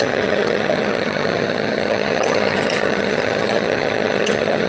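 Komatsu WB97R backhoe loader's diesel engine running steadily, with a few sharp knocks, the loudest about two and a half seconds in.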